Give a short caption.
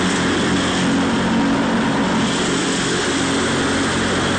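Cub Cadet 1046 lawn tractor running steadily under load with its mower deck going through dry fallen leaves: an even engine drone with a constant rush of noise over it.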